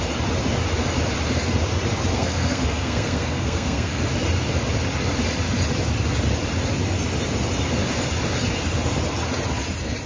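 Container freight train's flat wagons rolling past close by, a steady loud rumble of wheels on the rails. The noise falls away near the end as the last wagon passes.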